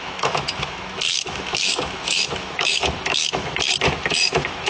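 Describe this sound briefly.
Hand ratchet and socket tightening the nut that holds the short hub on the steering column shaft.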